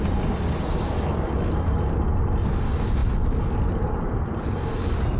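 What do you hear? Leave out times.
A fishing reel clicking and ratcheting as a hooked smallmouth bass pulls against a hard-bent rod.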